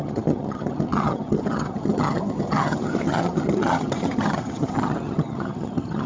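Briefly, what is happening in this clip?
A horse's hooves beating on an arena surface in a canter, a quick repeated rhythm of hoofbeats.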